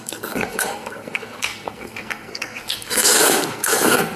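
Close-miked eating: wet chewing with many mouth clicks and smacks on braised pork offal. A loud slurp comes a little past three seconds in, and a shorter one about a second later, as a strip is sucked in from chopsticks.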